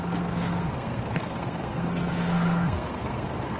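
Smartphone vibrating for an incoming call: three low buzzes, each about a second long and about two seconds apart.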